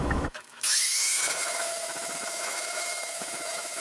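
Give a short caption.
Electric angle grinder running with its disc against the steel of a splitting wedge, grinding the mushroomed top off the striking end: a steady motor whine over a grinding hiss.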